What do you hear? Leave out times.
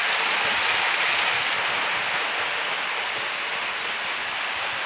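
Model train running on its track close by.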